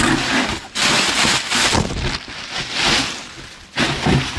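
Cardboard parts box being opened and rummaged through, with the plastic-wrapped parts inside rustling and crinkling in several irregular bursts.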